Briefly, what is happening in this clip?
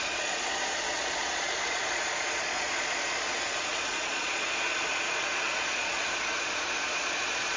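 Hand-held hair dryer running continuously, a steady rush of blown air and motor whir, used to push wet acrylic paint across a canvas.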